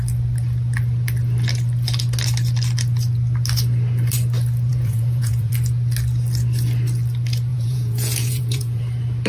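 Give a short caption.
Silicone pastry brush spreading beaten egg over soft rolled dough on parchment paper: faint scratchy brushing with small crinkles and clicks from the paper, over a steady low hum.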